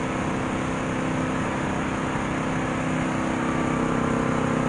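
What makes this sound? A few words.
machinery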